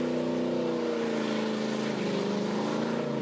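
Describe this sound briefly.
A mud-bog truck's engine revving hard as it powers through a mud pit.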